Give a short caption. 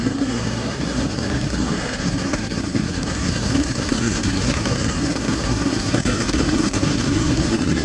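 Sport motorcycle engine running at road speed under wind and road noise.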